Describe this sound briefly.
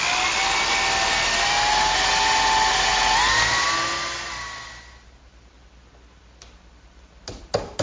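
Electric drill boring a 3/8-inch dowel hole into the wooden table top.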